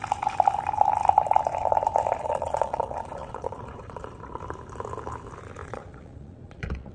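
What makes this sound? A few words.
pouring liquid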